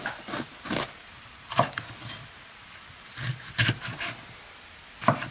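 Chef's knife slicing a yellow bell pepper on a wooden cutting board: about a dozen crisp knocks of the blade through the pepper onto the board, in short uneven bursts, the loudest two near the end.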